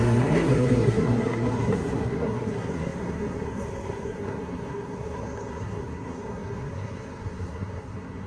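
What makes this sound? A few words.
train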